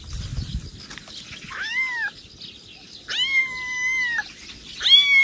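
Kitten meowing three times, high-pitched calls that rise at the start and then level off or sag, each one longer than the last.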